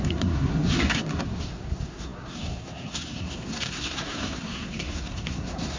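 Lumps of dry red clay crumbling and crushing in bare hands, with loose dry dirt falling onto a dirt floor: grainy crunching that comes in several separate bursts.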